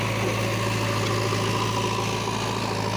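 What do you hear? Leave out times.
JCB 3DX backhoe loader's diesel engine running steadily as the machine drives with its front bucket lowered, scraping dry soil.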